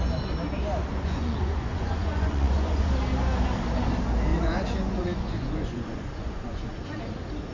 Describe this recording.
Strasenbar in Tirano Italien an der Flaniermeile